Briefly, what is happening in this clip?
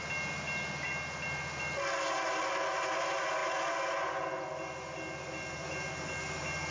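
GMD F59PH-led passenger train approaching and sounding its horn.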